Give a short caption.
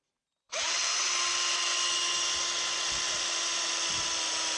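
Cordless drill boring small pilot holes through a car's steel fender.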